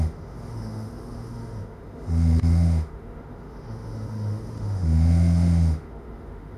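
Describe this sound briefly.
A sleeping young woman snoring.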